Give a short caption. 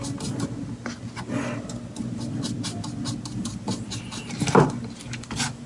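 Flat paintbrush rubbing and scratching over a stretched canvas in many short, faint strokes.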